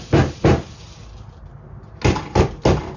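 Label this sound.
knocking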